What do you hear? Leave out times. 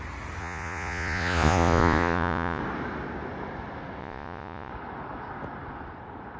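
A vehicle passes by on the road.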